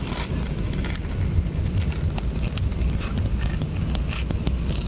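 Ripe palmyra palm fruit being peeled by hand: the tough dark skin and cap tearing away from the soft fibrous pulp in scattered crackles and small snaps, over a low steady background rumble.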